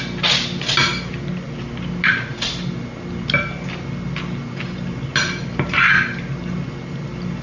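Metal spoon and fork clinking and scraping against a ceramic dinner plate while eating, a string of separate short clinks, several with a brief ring.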